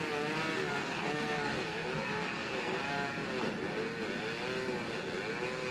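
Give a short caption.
Two-stroke chainsaw running under load, its pitch rising and falling over and over as it cuts.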